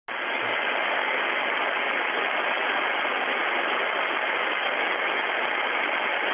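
Steady hiss of background noise on an open audio feed, cutting in abruptly just after the start and holding level throughout.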